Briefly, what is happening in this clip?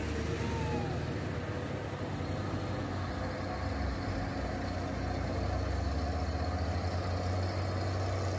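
Heavy diesel truck engines running at low revs, a steady low drone.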